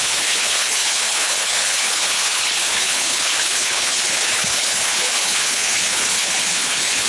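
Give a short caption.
Waterfall pouring down a rock face into a pool: a steady rushing hiss of falling water.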